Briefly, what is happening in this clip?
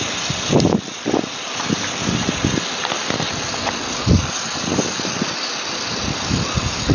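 Irregular clicking and rattling from the wheels and rods of a handmade miniature 4-6-2 steam locomotive model as its running gear turns, over a steady high hiss.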